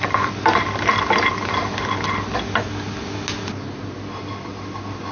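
Small clicks and taps of a frying pan of freshly toasted almonds being handled with a wooden spatula and moved off the heat onto a metal trivet, with one sharper click about three and a half seconds in. No more sizzling.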